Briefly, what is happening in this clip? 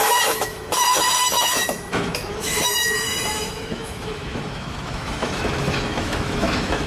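Steam locomotive No. 40, a 2-8-2 Mikado, running with its passenger train under a steady rumble.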